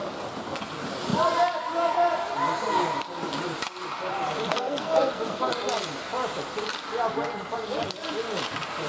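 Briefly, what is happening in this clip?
Indistinct voices of spectators and players in a hockey rink, overlapping throughout, with a few sharp knocks from play on the ice.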